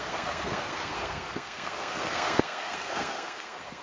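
Wind buffeting the microphone over the wash of waves, with one sharp knock about two and a half seconds in.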